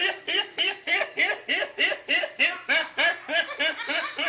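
A young man laughing hard and without pause, a steady run of short rising-and-falling laughs at about three a second.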